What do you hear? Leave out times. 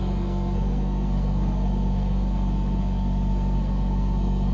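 Mahindra 1626 compact tractor's diesel engine running steadily, with a thin steady whine over the engine note.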